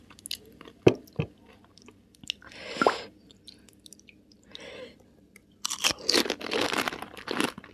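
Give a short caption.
Close-miked crunching and chewing of pani puri: crisp fried puri shells, filled with mint water, cracking as they are bitten. The crackles come in irregular clusters with short quieter pauses between mouthfuls.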